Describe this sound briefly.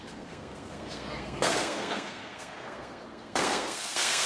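Six-barrel electric minigun firing: two short bursts of gunfire.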